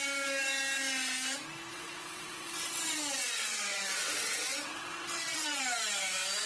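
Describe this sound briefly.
Dremel rotary tool with a cutoff wheel cutting through a sheet-metal computer case panel.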